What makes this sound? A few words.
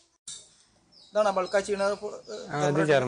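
speech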